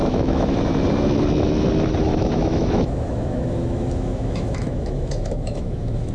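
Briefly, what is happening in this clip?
Dual-sport motorcycle engine running while riding, heard from the rider's helmet, its pitch rising and falling with the throttle.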